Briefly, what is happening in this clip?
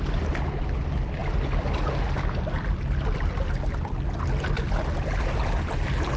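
Sea water washing against the shoreline rocks, with a steady low hum underneath and scattered faint clicks.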